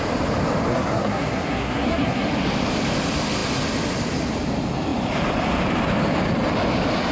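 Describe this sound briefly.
Small waves breaking and washing up onto a sandy beach: a steady rush of surf.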